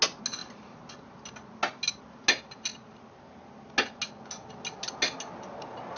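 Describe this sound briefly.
Hand ratchet clicking in short irregular runs of quick ticks as the motor mount bracket bolts are run in and tightened.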